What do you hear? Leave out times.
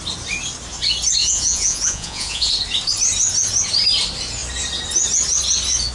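Small aviary finches chirping and twittering.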